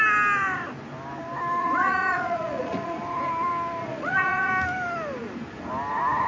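Young cats meowing and yowling during a rough play-fight: a series of long, drawn-out meows, each falling in pitch at its end, with a shorter wavering call near the end.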